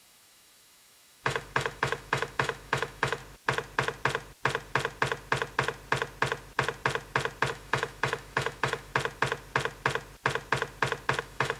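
A single key on a Philips computer keyboard pressed over and over: after near silence, identical sharp clicks start about one and a half seconds in and go on at an even pace of about four a second.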